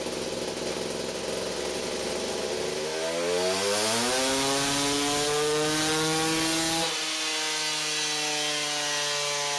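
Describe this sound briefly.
KTM 380 SX two-stroke single-cylinder engine, fitted with an FMF Gnarly pipe and Powercore 2 silencer, making a full-throttle dyno pull.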